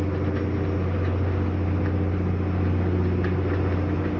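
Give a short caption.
Diesel engine of a small coastal container ship running steadily while berthing.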